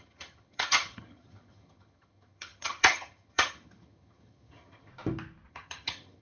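A series of sharp plastic snaps and clicks, loudest about two and a half seconds in, from a PS5 DualSense controller's removable front trim piece being pressed onto the shell and the controller handled. A cable is plugged into the controller near the end.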